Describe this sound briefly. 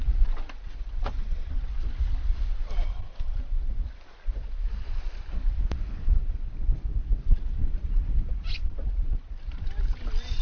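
Wind buffeting the microphone on an open boat at sea, a heavy uneven rumble throughout with small clicks.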